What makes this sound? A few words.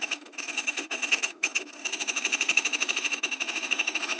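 jeweler's saw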